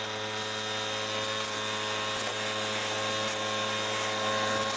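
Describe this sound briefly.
Handheld mini cotton picker running steadily as it is worked through cotton plants.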